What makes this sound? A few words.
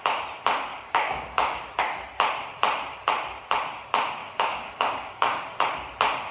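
jump rope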